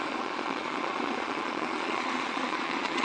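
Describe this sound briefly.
Food processor running steadily, pureeing fresh corn kernels with eggs into a thin batter, with a few faint clicks on top.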